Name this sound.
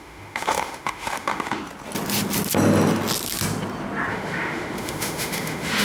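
onion peeling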